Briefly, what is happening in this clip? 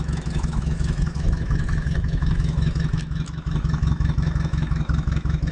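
Fiat 352C crawler tractor's diesel engine idling steadily, a fast, even clatter that holds at one speed.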